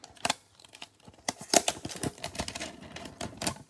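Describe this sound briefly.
Cardboard Panini Chronicles hanger boxes being torn open by gloved hands and the plastic-wrapped packs pulled out.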